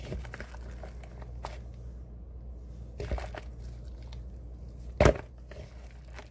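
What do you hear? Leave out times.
Leftover melt-and-pour soap film being peeled and crumpled off the inside of a mixing bowl by a gloved hand: soft crinkling with a handful of sharp snaps and clicks.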